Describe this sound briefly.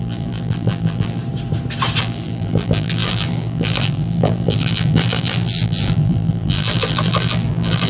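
Copic alcohol marker in neutral gray rubbing across paper in many quick, scratchy strokes, over a steady low hum.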